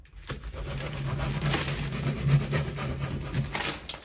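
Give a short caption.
Baren rubbing over the back of a sheet of paper laid on an inked woodblock.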